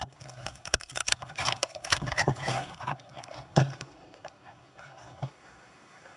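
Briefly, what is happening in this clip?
A pole knocking and scraping inside a hollow rotten tree trunk, loosening and breaking off rotten wood in a rapid, irregular clatter.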